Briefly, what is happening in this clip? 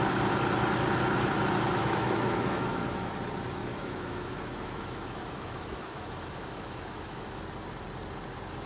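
Hino J08C inline-six diesel engine idling steadily.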